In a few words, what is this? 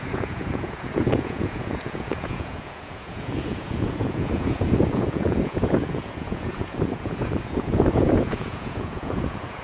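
wind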